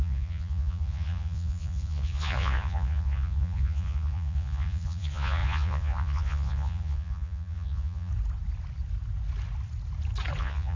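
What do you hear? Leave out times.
Water lapping and splashing irregularly against moored boats over a steady low rumble.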